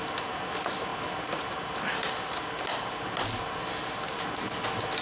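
Fuel hose being worked off its quick-connect fitting with a fuel hose removal tool: scattered light clicks and taps of the plastic and metal parts under gloved hands, the sharpest two about halfway through.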